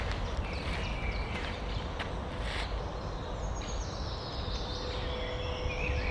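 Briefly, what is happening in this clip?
Several songbirds singing in woodland, chirps and trills throughout, over a steady low rumble.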